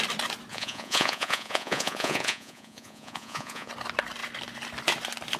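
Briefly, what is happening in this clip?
Hard clear plastic toy packaging clicking and rattling as it is handled and opened.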